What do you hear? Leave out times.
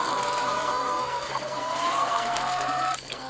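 Chickens clucking and calling.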